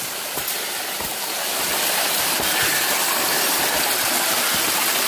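Rocky mountain creek running over stones, a steady rush of water that grows louder over the first few seconds and then holds.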